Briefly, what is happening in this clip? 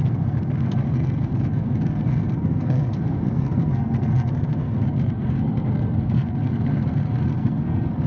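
Steady low rumble of a Boeing 777 airliner cabin in flight: engine and airflow noise, even and unbroken.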